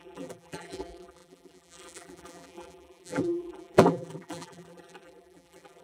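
Dry, glue-stiffened leaves crackling and rustling against a rubber balloon as the leaf-covered balloon is handled, with a short thud a little past three seconds and a sharp knock about four seconds in.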